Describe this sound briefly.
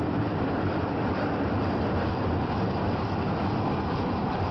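Double-stack container well cars of a freight train rolling steadily past, a loud continuous rumble of steel wheels on the rails, with faint steady high tones over it.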